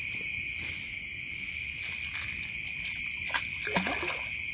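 Night insects, crickets among them, chirring steadily, with a higher trill that comes and goes in bouts.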